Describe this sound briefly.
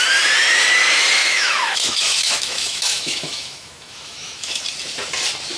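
Mitre saw motor spins up and cuts through a thick timber rafter.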